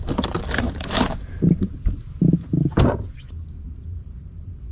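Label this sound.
boat gear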